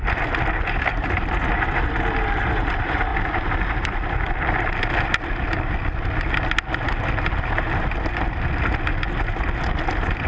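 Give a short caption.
Steady loud rumble and rattle of a mountain bike rolling fast down a dirt and gravel trail, as heard from a GoPro mounted on the front fork: tyre noise on loose stones, with clattering vibration through the fork and many small clicks of gravel.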